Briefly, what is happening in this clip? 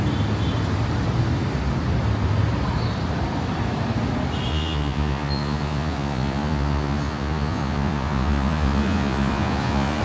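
City road traffic running steadily, a continuous wash of engines and tyres.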